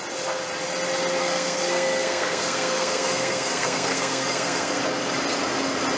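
Caterpillar 330F excavator running, a steady mechanical drone with a held whining tone through roughly the first half.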